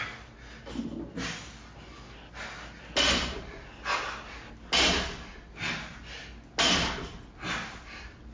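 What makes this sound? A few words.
barbell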